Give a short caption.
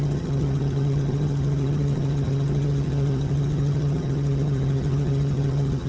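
Helicopter in flight: a steady engine and rotor drone with a strong low hum, even and unchanging throughout.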